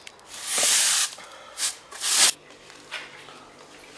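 Broom bristles sweeping across stone patio paving: three brushing strokes, one longer and two short, the last cut off sharply, followed by a faint steady low hum.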